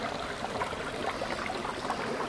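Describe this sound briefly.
Shallow, rocky mountain creek trickling and burbling steadily over stones, a continuous water noise flecked with small splashes.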